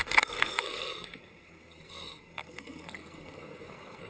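Underwater sound heard through a dive camera's housing: a scuba regulator's breathing hiss comes and goes over steady bubbling, with a burst of sharp clicks and knocks at the very start and scattered small clicks after.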